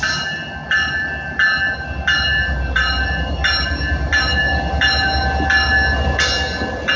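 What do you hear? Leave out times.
Railroad crossing bell ringing in evenly repeating strikes over the low rumble of a slow freight train's diesel locomotives, a GE AC4400CWM leading an EMD SD70ACU, pulling away from a stop.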